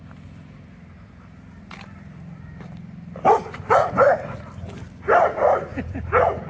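Dog barking in play: about seven sharp barks in three quick groups, starting a little over two and a half seconds in.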